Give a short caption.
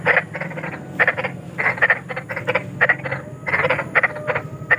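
A frog chorus: many frogs croaking in fast, overlapping rattling pulses.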